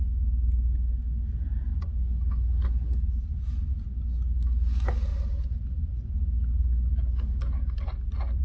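Small irregular ticks and clicks of a T4 Torx precision screwdriver working a tiny laptop screw, coming more often in the last few seconds. A steady low hum runs underneath.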